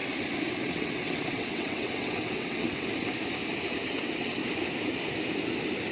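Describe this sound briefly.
Steady rush of water pouring through a small irrigation channel, an even hiss-and-roar.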